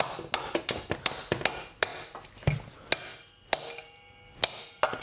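Hammer striking a steel punch set in the spark plug hole of a small lawnmower engine, driving a piston that is seized in the cylinder down and out. A quick run of sharp metal-on-metal blows, several a second, spacing out after about three seconds. One blow leaves the metal ringing briefly.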